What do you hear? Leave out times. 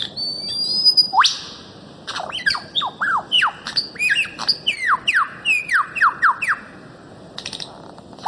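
Birds of paradise calling: runs of loud squawks and quick down-slurred notes with short pauses between them.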